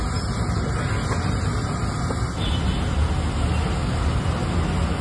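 Steady rumble with a hiss over it from a large wok of sliced potato chips deep-frying in oil over a gas burner, mixed with street traffic noise.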